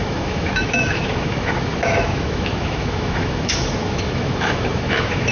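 Metal fork clinking and tapping against a glass bowl while noodles are picked up and twirled, a handful of separate sharp clinks spread a second or so apart.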